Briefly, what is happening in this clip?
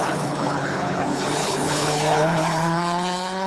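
Race car engines at full throttle as several cars lap the circuit in turn. The pitch climbs through each gear and drops sharply at the upshifts.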